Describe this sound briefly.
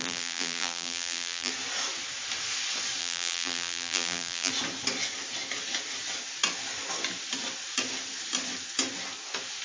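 Potatoes, peas and onions sizzling in a metal kadhai while a flat metal spatula stirs them, with many sharp clicks and knocks of the spatula against the pan.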